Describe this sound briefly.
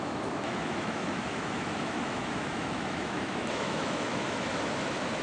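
Ocean waves breaking in heavy shore-break surf, a steady rushing wash of water noise that shifts abruptly in tone a few times.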